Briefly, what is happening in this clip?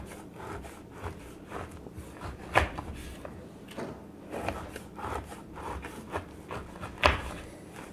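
Chef's knife cutting a thick slab of chocolate granola bars into strips on a wooden cutting board.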